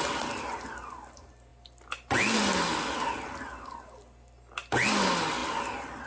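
Electric stand mixer with a dough hook pulsed three times, about two and a half seconds apart. Each time the motor comes on suddenly, then winds down with a falling whine as the hook churns flour into a wet bread dough.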